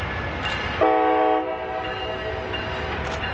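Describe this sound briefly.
Amtrak GE P42DC diesel locomotives hauling a passenger train across a steel trestle: steady engine and wheel running noise.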